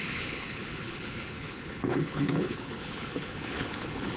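Two dull knocks about two seconds in, half a second apart, over low room noise.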